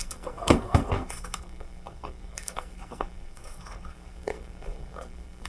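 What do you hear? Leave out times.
Small handling noises of gloved hands working epoxy clay with a wooden dowel on a cutting mat: scattered soft clicks and rustles.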